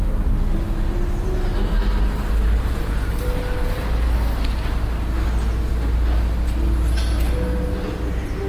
amsterdam, hartenstraat, piano play
listening to piano play that comes out of an open window of a nearby house
international city scapes - social ambiences and topographic field recordings
6 July 2010, 17:02